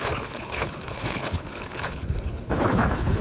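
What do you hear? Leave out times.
Ice cubes clinking and rattling in a plastic cup as an iced coffee is stirred with a straw.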